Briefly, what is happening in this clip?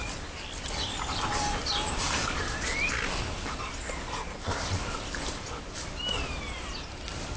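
Two white shepherd dogs play-wrestling with inhibited, gentle mouthing bites, with panting and scuffling.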